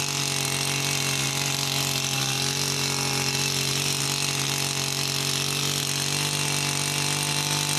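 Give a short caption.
Small petrol engine of a handheld pruning tool trimming a sculpted pine.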